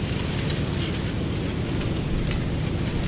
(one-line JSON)
{"title": "Warren Landing Rd, Garrison, NY, USA - Wind over the Tidal Marsh", "date": "2020-02-29 15:00:00", "description": "Recording made overlooking the Hudson River tidal marsh part of the Constitution Marsh Audubon Center and Sanctuary.\nSounds of dry leaves rustling in the wind, and the sound of a distant the Amtrak train horn.\nThis tidal marsh is a vital natural habitat for many species of wildlife and is a significant coastal fish habitat and a New York State bird conservation area.", "latitude": "41.40", "longitude": "-73.94", "altitude": "5", "timezone": "America/New_York"}